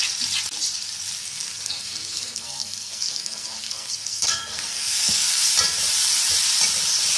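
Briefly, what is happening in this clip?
Pounded chilli, shallot and dried-anchovy sambal sizzling in hot oil in a wok, with a steady high hiss.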